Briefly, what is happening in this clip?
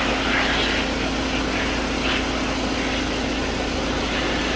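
Twin-engine business jet's engines: a steady distant hum.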